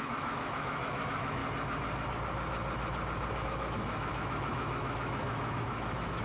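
Engine running steadily at idle, an even low hum that deepens a little about one and a half seconds in.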